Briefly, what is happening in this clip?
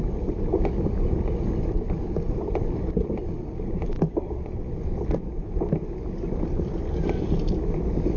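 Cyclocross bike ridden fast over bumpy grass, heard through a camera mounted on the bike or rider: a steady rumble of tyres and shaking with scattered rattles and clicks from the bike.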